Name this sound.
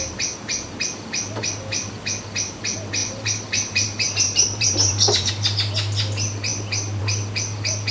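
bird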